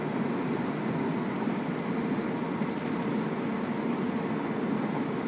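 Steady low-pitched background noise, even throughout, with no distinct events.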